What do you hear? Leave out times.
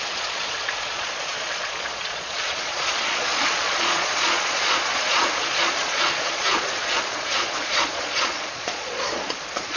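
Onion and garlic paste sizzling in hot mustard oil in a kadai.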